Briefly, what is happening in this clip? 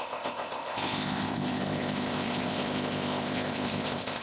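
Mercury Racing 525 hp V8 marine engine on a test stand being started.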